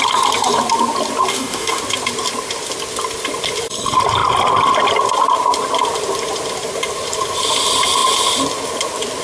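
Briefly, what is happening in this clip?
Underwater sound of a scuba diver's regulator breathing.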